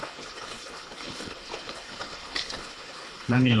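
Steady hiss of rain falling and water trickling among wet streambed rocks, with a few faint knocks.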